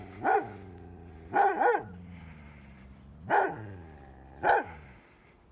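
A husky-type dog barking: a brief wavering howl, then four single barks spaced about a second apart.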